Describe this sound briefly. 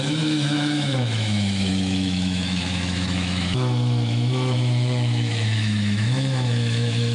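Lamborghini Aventador Ultimae's 6.5-litre V12, through a Valvetronic Designs F1 race exhaust, on a cold start. It catches and settles into a steady fast idle.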